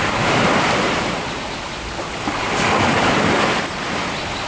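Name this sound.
ocean waves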